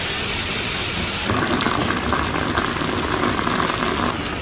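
Hot water pouring from a samovar's tap into a glass teapot, the stream starting about one and a half seconds in and stopping near the end, over the steady hiss of the samovar's water on the boil.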